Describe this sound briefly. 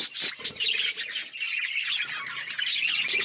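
A group of budgerigars chattering and chirping continuously, a dense mix of overlapping high chirps and squawks.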